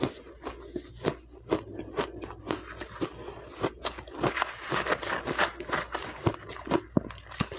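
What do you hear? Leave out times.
Refrozen crushed and powdery ice being bitten and chewed, close to the microphone.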